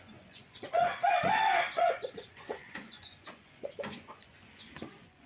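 A rooster crows once, about a second in, for roughly a second. A few faint clicks follow, from a curved boti blade slicing raw chicken.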